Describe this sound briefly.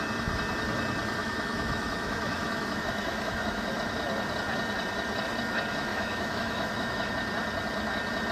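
A steady mechanical running noise, like a motor, with several held tones and no change in level or pitch.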